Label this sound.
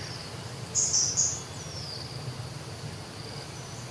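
bird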